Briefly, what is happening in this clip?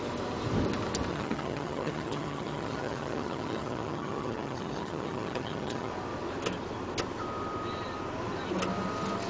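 Japanese kei mini truck loaded with gravel driving away: a small engine running under a steady rumble.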